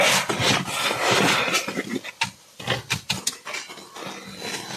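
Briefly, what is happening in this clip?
Rustling in a car cabin.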